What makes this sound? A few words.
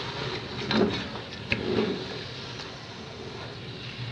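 frying chicken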